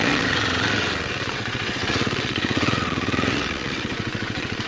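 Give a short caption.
Motorcycle engine running and being revved, its pitch rising and falling as the bike works its way off over rocks.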